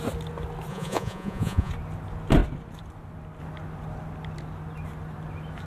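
Pickup truck's driver's door pushed shut with a single solid slam about two seconds in, after a few lighter clicks as it is opened and let go. A steady low hum runs underneath.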